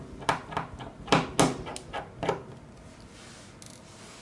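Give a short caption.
Light clicks, taps and scrapes of a Samsung Galaxy S Duos S7580 smartphone's small plastic parts being handled and pried apart during disassembly.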